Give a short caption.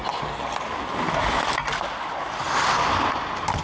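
Ice hockey skates scraping across the ice close to the goal.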